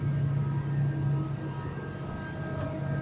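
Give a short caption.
Diesel engine of a Liebherr crawler excavator idling, a steady low hum with a thin steady whine above it.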